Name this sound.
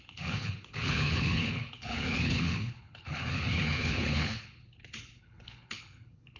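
RC car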